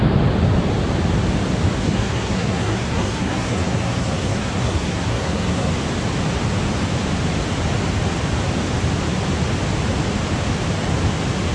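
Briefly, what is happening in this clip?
Rushing mountain stream pouring over rocks: a steady, loud rush of water.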